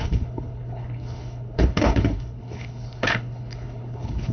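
Wire-stripping pliers cutting and pulling the plastic sheathing off a 14-2 electrical cable: a few crunchy snips, rips and handling knocks, loudest about two seconds in. A steady low hum sits underneath.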